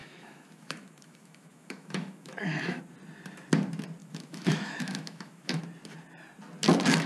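Sheet-metal fender being worked loose from an antique car's body, giving scattered knocks, taps and thunks of loose metal. A longer, louder burst of rattling knocks comes near the end.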